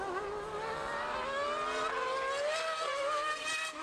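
High-revving racing engines of a 2013 V8 Formula One car and a Yamaha R1M superbike accelerating out of a corner, the pitch climbing steadily. Near the end the sound changes to a lower, falling pitch as a machine goes past.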